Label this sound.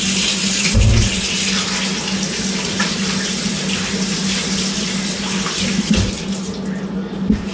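water tap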